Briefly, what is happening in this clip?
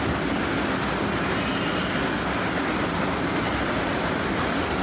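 New York City subway train standing at an underground platform with its doors open: a steady rumbling hum of the train echoing in the station.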